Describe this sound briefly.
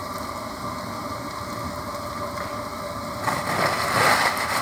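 Shrimp, potato and onion-stalk stir-fry sizzling softly under a steel lid on low heat, a steady low hiss.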